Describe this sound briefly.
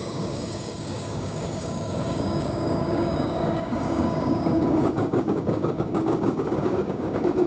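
A freight train loaded with long welded rail rolls steadily past. Its flatcars' wheels rumble and clatter over the track, with a few brief high-pitched wheel squeals.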